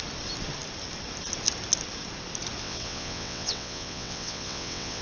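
Great tits feeding at a seed tray: faint, scattered, sharp high ticks of beaks pecking at seed, the two loudest about one and a half seconds in, and one short thin call falling in pitch near the middle.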